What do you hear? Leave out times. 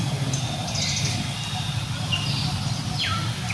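Wild birds chirping in the surrounding trees: many short, high chirps.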